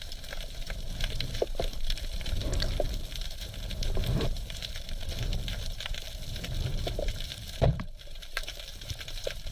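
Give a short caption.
Underwater sound picked up by a diver's camera: water sloshing and gurgling.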